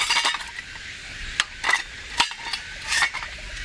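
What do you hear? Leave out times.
Repeated clattering and clicking of a folding metal camp table as its slats and legs are unfolded and locked out, metal knocking on metal.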